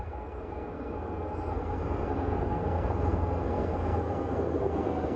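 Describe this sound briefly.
A freight train passing close by. The locomotive's note is heard first, growing louder and falling in pitch as it goes past.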